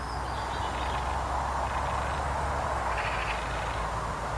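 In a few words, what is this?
bird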